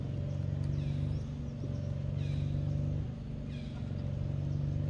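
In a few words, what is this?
engine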